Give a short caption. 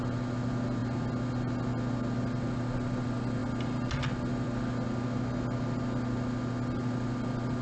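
Steady electrical mains hum.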